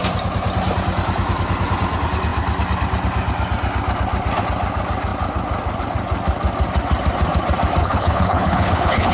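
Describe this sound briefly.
Single-cylinder diesel engine of a công nông three-wheeled dump truck running with an even, rapid beat.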